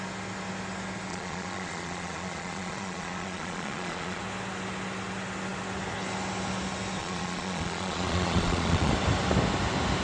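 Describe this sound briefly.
Tesla Model S front cooling system running behind the opened bumper intake vents.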